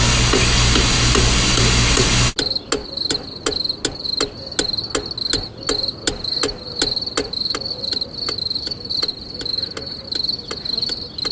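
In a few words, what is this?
cricket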